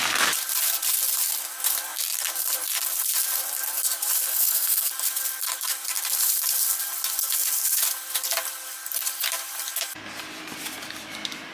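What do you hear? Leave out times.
Black plastic courier mailer bag crinkling and tearing as it is ripped open by hand.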